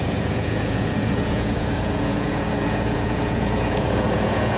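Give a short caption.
Cabin noise of an articulated LAZ city bus under way: a steady low rumble of engine, drivetrain and tyres, with hum tones that slowly rise and fall as the bus changes speed.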